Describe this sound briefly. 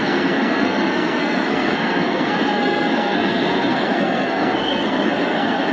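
A steady, dense rushing noise with a few faint, high squealing tones.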